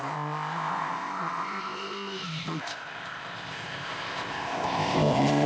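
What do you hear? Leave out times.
Rear-engined Škoda saloon rally car driven hard on a stage.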